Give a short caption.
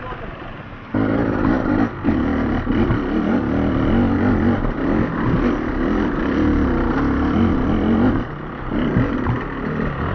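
Beta enduro motorcycle engine revving up and down constantly as the bike is ridden over rocky single track.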